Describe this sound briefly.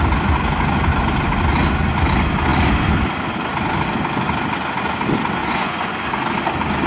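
Heavy diesel earthmoving machinery at work, bulldozer and dump truck engines running under load, the engine note rising and falling. Short sharp noises cut in now and then.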